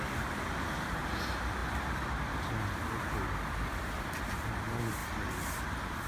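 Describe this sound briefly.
Outdoor city street noise: a steady low rumble of traffic, with faint voices in the background.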